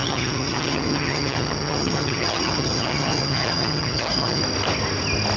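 Insects droning steadily at one high pitch, with a few short songbird chirps and the odd footstep on the trail.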